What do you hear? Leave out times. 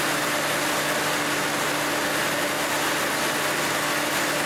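Diesel train engine idling steadily, a constant droning hum.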